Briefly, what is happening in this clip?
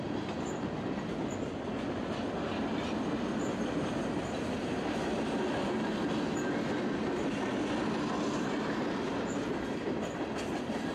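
A freight train's cars rolling past, a steady loud rush of wheels on rail.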